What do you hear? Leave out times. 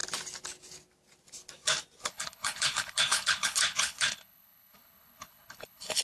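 Close handling noise of a homemade puppet eye-blink mechanism made of wooden ball eyes, cardboard and a bent wire lever: irregular bursts of scratching, rubbing and small clicks as fingers work the parts.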